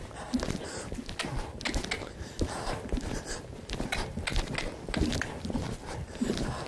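A horse cantering on the sand footing of an indoor riding arena: its hoofbeats come as a string of irregular clicks and knocks.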